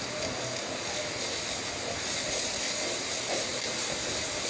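Steady sizzle of chopped onions frying in oil in a non-stick pan, with a few faint taps from a wooden spatula stirring them near the end.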